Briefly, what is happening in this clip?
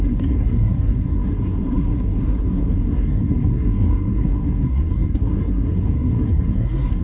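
Cabin sound of an Airbus A320neo with CFM LEAP-1A engines as thrust is brought up for takeoff: a loud steady rumble.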